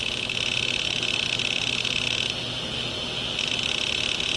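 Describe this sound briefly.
Open hard disk drive powering up.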